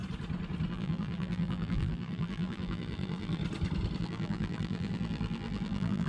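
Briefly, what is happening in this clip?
Outboard motor of a nearby boat running steadily.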